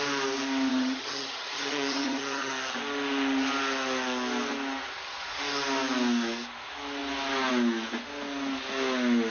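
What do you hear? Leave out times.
A power tool's motor running hard while carving wood. Its pitch sags under load and rises again, over and over.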